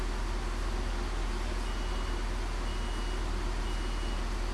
bahnhof lichtenberg, Berlin, germany - departure
take the night train to budapest.
on the platform.
2 x dpa 6060.
29 June, 19:47